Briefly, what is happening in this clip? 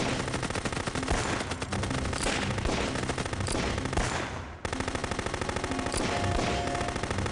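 Rapid, continuous gunfire-like popping and crackling, like a machine-gun fusillade.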